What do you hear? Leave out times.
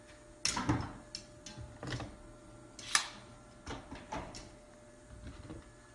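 Sharp clicks and knocks at irregular intervals.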